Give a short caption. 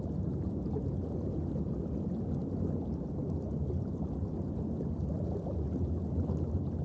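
Steady underwater ambient noise: a low rumble and wash of water with no distinct events.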